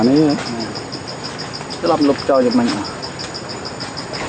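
Insects chirping in a steady high pulse, about seven pulses a second, with a voice heard briefly twice: near the start and again about two seconds in.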